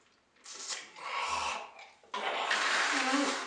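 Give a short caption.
A man's sharp breaths hissed in and out through his teeth, in bursts, the last one long and ending in a low groan, as he reacts to a sore tongue burned by extra-sour candy.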